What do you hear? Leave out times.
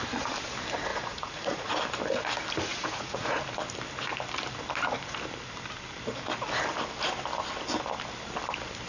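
Soft Coated Wheaten Terrier mother licking and mouthing her newborn puppy: irregular wet licking and smacking sounds, the dam cleaning the pup just after birth.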